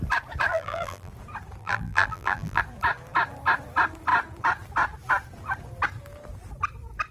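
Domestic turkeys gobbling, including a steady run of short, sharp calls about three a second from about two seconds in to six seconds, then a few single calls.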